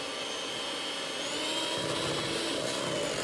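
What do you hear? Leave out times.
Electric hand mixer running, its beaters whipping a thick cream cheese pie filling in a glass bowl.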